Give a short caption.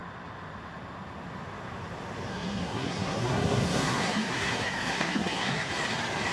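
Virgin Pendolino electric train passing through at speed.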